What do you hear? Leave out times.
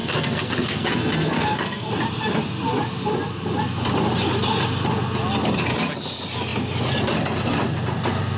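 Tata Hitachi Zaxis 370 tracked excavator's diesel engine running steadily while the machine travels, with repeated clanks and knocks from its steel crawler tracks.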